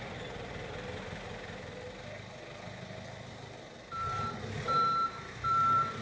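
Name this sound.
forklift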